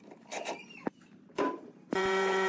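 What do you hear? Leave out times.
Cordless impact driver driving hinge screws into pine in short bursts.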